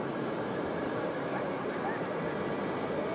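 Steady mixed din of a crowded model-show hall, with a faint rising whine twice in the second half.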